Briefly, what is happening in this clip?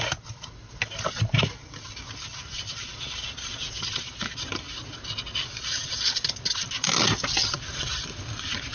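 Paper and stickers being handled on a desk: irregular scraping and rubbing, with scattered sharper taps and clicks, several of them louder than the rest.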